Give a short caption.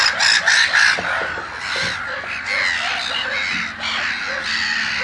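A colony of black-headed gulls calling, a disturbed colony: many harsh, overlapping calls.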